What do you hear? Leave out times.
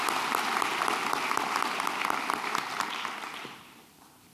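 Audience applauding in a hall, with a few close claps standing out sharply above the general clapping.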